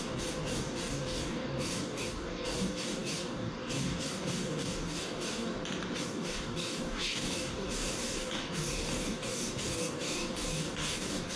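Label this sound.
spray paint can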